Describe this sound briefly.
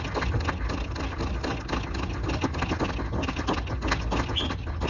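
Treadle sewing machine stitching through fabric and water-soluble paper in a hoop, as a fast, even patter of needle strokes.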